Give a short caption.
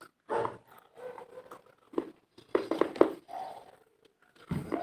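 Close-miked eating sounds: chewing, lip smacks and wet mouth clicks right against a handheld lavalier microphone, coming in irregular bursts with short gaps.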